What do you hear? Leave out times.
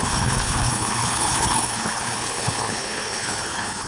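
Pulling tractor's engine running hard as it drags a weight-transfer sled down the track.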